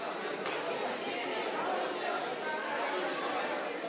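Indistinct chatter of many voices overlapping in a large hall, at a steady level.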